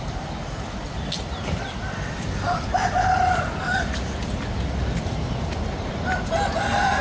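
Roosters crowing: two crows, one about two and a half seconds in and a slightly longer one near the end, each lasting a second or more, over a steady low rumble.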